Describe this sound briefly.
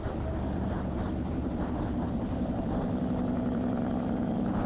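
Peterbilt 389 truck's Caterpillar C15 twin-turbo diesel engine running on the road, with steady road and rattle noise.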